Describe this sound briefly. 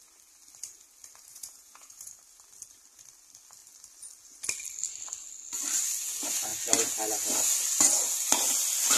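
Vegetables frying in a metal kadhai with a faint sizzle, a spatula scraping and clicking against the pan as the sabzi is stirred.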